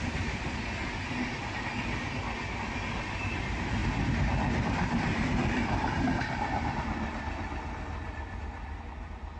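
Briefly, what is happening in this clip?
Passenger express train running through a station at speed.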